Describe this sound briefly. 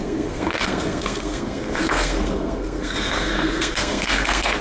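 Sheets of printed paper handled and rustled close to the microphone.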